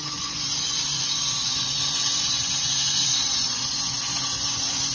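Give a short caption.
Clockwork spring motor of a vintage Yoshiya High Wheel Robot tin wind-up toy whirring as the robot walks and its chest gears turn, a steady buzzing hum that falls slowly in pitch as the spring runs down.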